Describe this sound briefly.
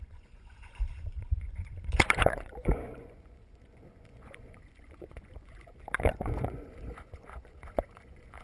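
Band-powered speargun fired underwater.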